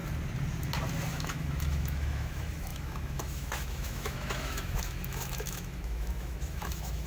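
A small blade slitting the tape and plastic seal on a cardboard aquarium-filter box, with a few sharp clicks and scraping. Near the end, rustling and crinkling as the box is opened and its plastic bag pulled out, over a low steady hum.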